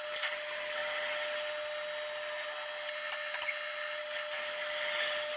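Benchtop drill press running with a steady whine, its bit boring into a wooden board with a scratchy hiss and a few light clicks.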